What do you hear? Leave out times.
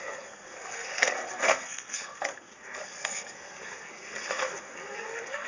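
Electric motor and geared drivetrain of an RC4WD Trailfinder scale crawler whining, rising and falling in pitch as the truck drives over grass.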